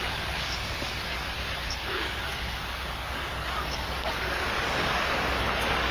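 Steady hiss of wind and distant surf, with a few faint short high chirps scattered through it.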